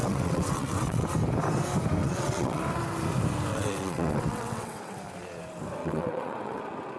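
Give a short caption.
Sotion aftermarket hub-style motor on a Surron electric dirt bike whining under hard acceleration, run at 600 phase amps, its pitch rising and falling with speed over wind and tyre noise.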